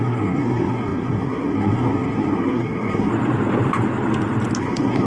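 Steady low background hum with one sharp click about three and a half seconds in.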